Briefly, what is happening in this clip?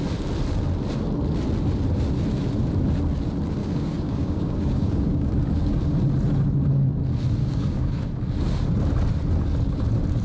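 Thunderstorm sounds.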